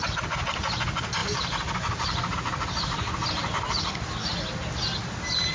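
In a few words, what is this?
dog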